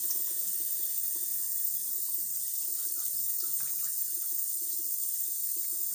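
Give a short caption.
Tap water running steadily from a bathroom faucet into the sink, with small irregular splashes and drips.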